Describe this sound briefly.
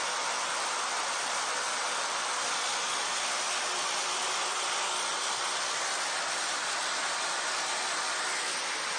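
Running factory production-line machinery: a loud, steady hiss-like noise with faint constant hums underneath.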